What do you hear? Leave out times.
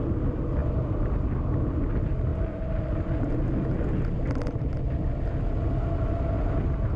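Steady rushing of wind and road noise from travelling downhill at speed, loud and unbroken, with a faint hum running through it.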